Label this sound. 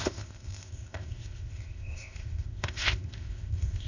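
bird song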